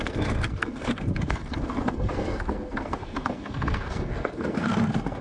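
Wind buffeting an action-camera microphone with a heavy, fluttering rumble, mixed with scattered knocks and taps as small mackerel scad are handled and dropped into a plastic bucket.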